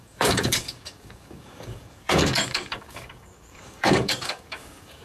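Wooden rear cabin doors of a narrowboat being shut, three knocks about two seconds apart.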